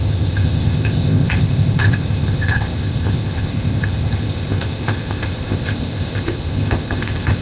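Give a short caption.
Minivan rear drum-brake shoes and their spring hardware being handled and fitted on the backing plate: scattered light metallic clicks and taps at irregular moments, over a steady low hum.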